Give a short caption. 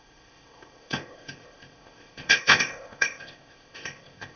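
Bicycle wheel being trued: a spoke key working a spoke nipple gives a handful of irregular metallic clicks.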